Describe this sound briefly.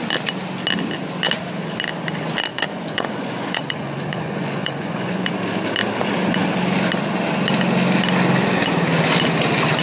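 A necklace pendant tapping irregularly against a phone held to the chest.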